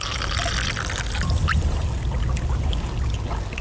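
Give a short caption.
Hot water poured from a camping pot into an enamel mug of instant coffee.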